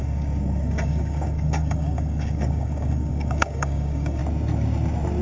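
Race car engines idling with a steady low rumble in the pit lane during a driver change. Scattered knocks and clunks come from the driver clambering out of the open cockpit, with one sharp knock a little past halfway.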